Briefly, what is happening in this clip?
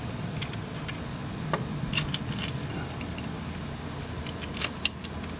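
Scattered light metal clicks and clinks as a replacement vacuum pump is turned and worked into its mounting by hand.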